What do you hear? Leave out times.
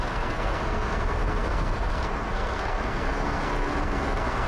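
A steady, loud rush of wind and vehicle noise heard from inside a car.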